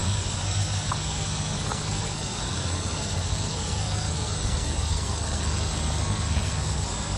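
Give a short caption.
Outdoor background.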